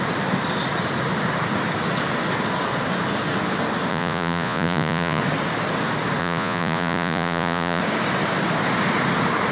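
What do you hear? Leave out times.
Dense rush-hour road traffic: a steady wash of engines and tyres.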